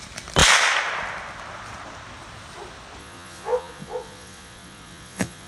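A single loud, sharp bang with an echoing tail that dies away over about a second, then a fainter sharp crack near the end.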